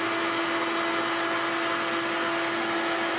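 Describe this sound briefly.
Hoover Commercial Dual Purpose C1417 upright vacuum cleaner running steadily just after being switched on, its motor and fan giving a steady pitched whine over a rushing hiss. The owner suspects the cooling fan is clogged with debris.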